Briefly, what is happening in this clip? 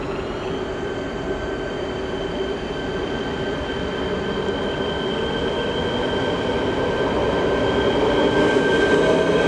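A ČD class 471 CityElefant double-deck electric unit approaching and drawing in past the platform.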